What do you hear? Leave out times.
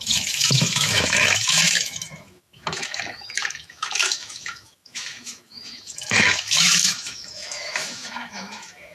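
Curd (yogurt) poured from a plastic bucket into a narrow-mouthed clay churning pot, splashing and dripping in a few separate gushes.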